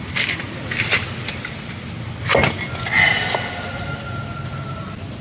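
Light clicks, then one sharp knock about two seconds in as the steel brake rotor and hub is handled and turned over on its wooden block, followed by a faint ringing tone for a couple of seconds.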